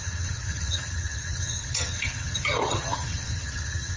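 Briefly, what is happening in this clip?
Kitchen handling sounds at a nonstick cooking pot.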